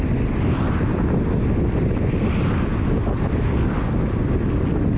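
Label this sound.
car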